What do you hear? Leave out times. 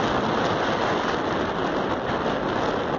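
Steady rush of wind buffeting the microphone of a moving vehicle, mixed with road and tyre noise on a wet road; no distinct engine note stands out.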